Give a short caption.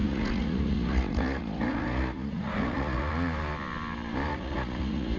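Race ATV engine heard from on board, revving up and down continuously with throttle and gear changes, with frequent short knocks and clatter from the rough dirt track.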